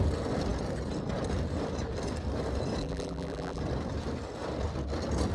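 Empty steel barrel rolling across a hard floor: a continuous low rumble with rattling, clattering metal on top, starting to fade near the end.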